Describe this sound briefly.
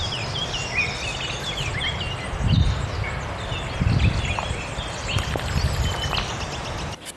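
Woodland birds chirping and singing, many short phrases overlapping.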